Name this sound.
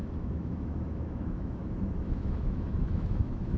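car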